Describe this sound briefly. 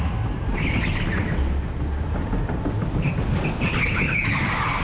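Electric go-kart running fast on tarmac, with a steady low rumble of wind and road noise on the onboard microphone.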